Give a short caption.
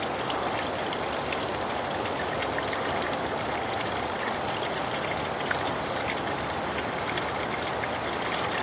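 Heavy wet snow falling and landing, a steady hiss scattered with small ticks of flakes and drops striking surfaces.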